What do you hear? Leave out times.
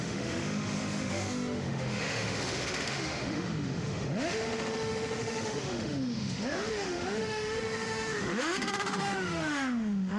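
Sport motorcycle engine revved hard while standing still: a run of quick throttle blips that rise and fall.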